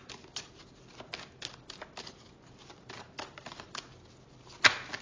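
A deck of cards being shuffled by hand: a rapid run of soft card flicks and slaps, with one louder snap near the end.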